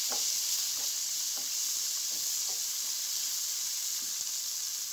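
Diced red and green peppers sizzling as they hit rice toasting in hot butter and oil in a pan, a loud steady hiss, with faint light scrapes of the stirring spoon.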